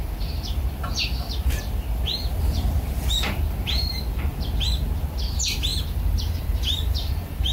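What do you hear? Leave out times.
Small songbirds chirping faintly in many short, high calls through the whole stretch, with a few sharp clicks among them.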